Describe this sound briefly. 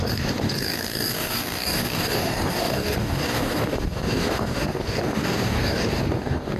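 Wind buffeting the microphone during a ride on a small motor scooter, over the scooter's engine and the tyre and traffic noise of a busy town street.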